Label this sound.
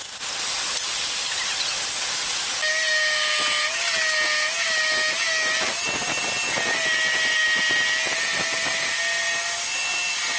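band saw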